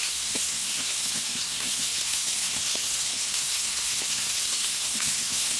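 Pieces of pork tenderloin sizzling on a hot steel fire plate: a steady frying hiss with scattered small crackles.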